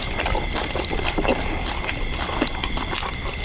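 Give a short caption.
Night chorus of calling insects or frogs.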